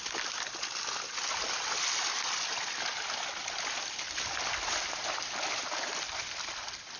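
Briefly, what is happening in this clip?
Many small fish leaping and thrashing at the water surface inside a net, a dense, steady patter of small splashes and falling droplets.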